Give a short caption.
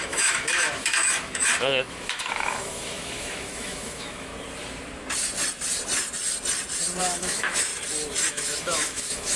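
Chipping hammer tapping rapidly on a fresh weld bead on steel flat bar, knocking off the slag.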